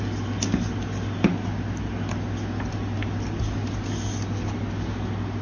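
Small sharp clicks and taps from reconnecting an iPhone 5C's screen flex-cable connectors onto the logic board, the two clearest about half a second and one and a half seconds in, over a steady low hum.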